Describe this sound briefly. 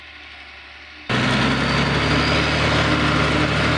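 Fiat 1380 DT tractor's diesel engine working hard under the load of a plough in wet soil.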